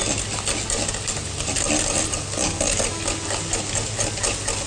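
A kitchen utensil mixing a thick sauce in a bowl: quick, irregular clicks and scrapes against the bowl, several a second.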